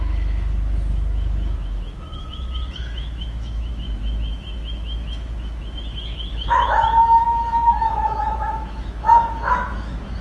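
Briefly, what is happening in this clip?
A dog barking in single sharp barks.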